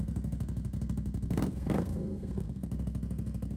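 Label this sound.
engine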